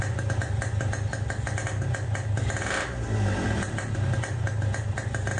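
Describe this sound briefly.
Yamaha RX-King's stock single-cylinder two-stroke engine running steadily at idle through an aftermarket 'cebong' CB31 silencer, with a fast, even exhaust pulse.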